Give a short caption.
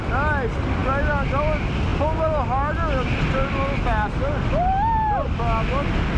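Steady wind rushing over the camera microphone under an open tandem parachute, with short voice-like exclamations breaking in over it throughout.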